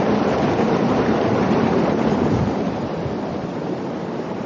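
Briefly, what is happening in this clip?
Muddy floodwater rushing out of a concrete culvert pipe as a loud, steady rush.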